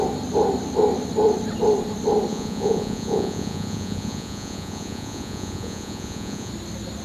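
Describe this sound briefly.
Mantled howler monkey calling.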